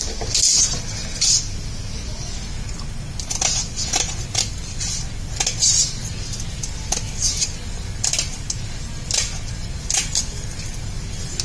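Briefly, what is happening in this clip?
Scissors snipping through rhinestone mesh ribbon.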